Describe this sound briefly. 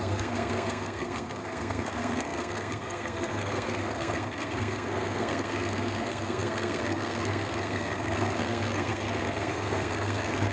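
Electric concrete mixer running: a steady, unbroken machine hum with a low drone.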